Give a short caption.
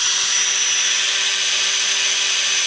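Angle grinder with a diamond blade starting up and cutting across a fiber-cement (HardiePlank) siding board, with a high whine and grinding.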